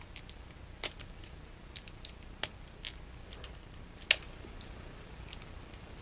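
Plastic housing of a flip phone clicking and ticking as its snap tabs are pried apart with a flathead screwdriver: faint, irregular clicks with a few sharper ones spread through.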